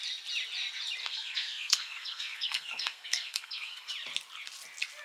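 Many small birds chirping together in a dense chorus of short, rapidly repeated chirps, with a few sharp clicks over it, the loudest a little over one and a half seconds in.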